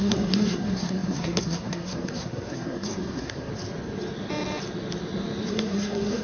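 Raw ground meat being pressed and shaped by hand into a burger patty: soft, faint squishing and small clicks of wet meat against hands and plastic wrap, over a low steady hum.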